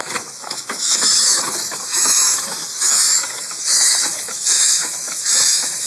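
Home-built live-steam locomotive's steam cylinder, made from a hydraulic cylinder, exhausting in rhythmic hissing chuffs, a little more than one a second, as the engine runs unloaded up on blocks.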